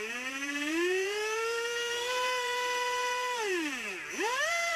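Rebuilt Tekin Pro4 4600kV brushless motor spinning unloaded, driven sensorless by a Castle MMP speed controller: its electric whine rises with throttle, holds steady for about a second, drops almost to a stop, then rises briefly again and falls away near the end. It is the motor running again after being repaired from a seizure.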